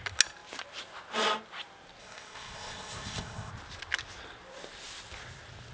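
Sharp metallic clicks from handling a single-barrel break-action 12-gauge shotgun as it is readied. The loudest click comes about half a second in, and two fainter ones follow around three and four seconds. A brief pitched sound comes in between, about one and a half seconds in.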